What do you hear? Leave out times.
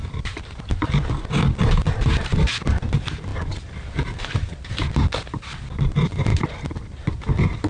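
Sharpened flathead screwdriver scraping and cutting chips from a birch log in short, irregular strokes.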